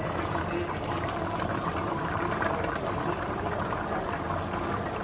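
Rice and black beans in their broth simmering in a frying pan, a steady bubbling and popping.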